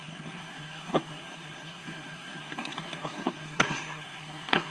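Handling noise from an EPP foam model wing and a hobby blade on a workbench: a few scattered light knocks and clicks over a steady electrical hum.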